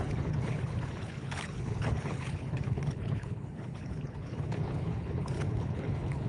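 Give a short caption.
Small outrigger fishing boat's engine running steadily at low speed, with wind buffeting the microphone and water rushing past the hull and outrigger.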